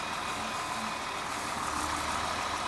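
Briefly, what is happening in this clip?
John Deere farm tractor's engine running steadily while the tractor is driven forward.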